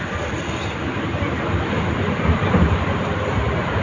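A steady low rumbling noise with no distinct events, swelling slightly a little over halfway through.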